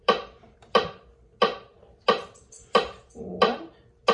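Metronome ticking at 90 beats per minute: seven sharp, evenly spaced clicks, one about every two-thirds of a second, each with a brief pitched ring.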